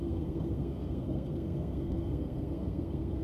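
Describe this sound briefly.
Jet airliner in flight heard from inside the cabin: the steady noise of engines and rushing air, heaviest in the low range, with a constant hum and a thin high whine over it.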